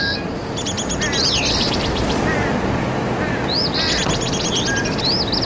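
Songbirds singing: rapid high trills and looping whistled phrases that repeat, over a faint outdoor background. A single sharp click comes about two-thirds of the way through.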